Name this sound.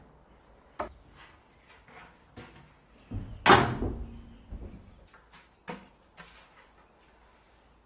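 plywood scraping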